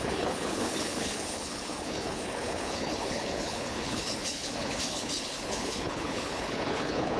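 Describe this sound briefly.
Freight cars rolling past close by: steel wheels on rail make a steady, loud rush.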